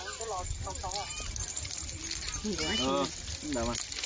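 Voices of several people chatting and exclaiming, with a steady low rumble underneath.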